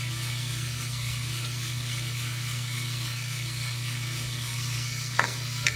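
US Roaster Corp 3-kilo drum coffee roaster running mid-roast, a steady hum with a hiss over it. Near the end come a handful of sharp metallic clicks as the sample trier is slid back into its port on the front plate.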